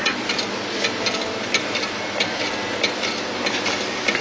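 Homemade low-temperature-difference Stirling engine with a CD flywheel, running on the heat of a mug of hot coffee and ticking lightly and regularly, about three ticks every two seconds.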